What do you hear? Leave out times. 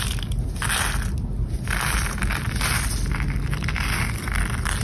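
Dry, flat, papery Easter lily seeds pouring out of a paper cup onto a flat surface, a soft rustling that comes in several uneven surges.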